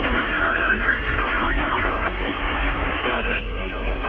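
Air-to-ground radio from the Soyuz crew cabin during ascent: a faint voice speaking under heavy, steady radio static.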